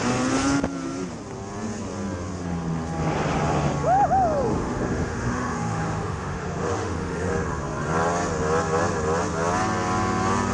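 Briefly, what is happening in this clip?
Ski-Doo snowmobile engine revving up and down as the sled powers through deep snow, its pitch rising and falling again and again.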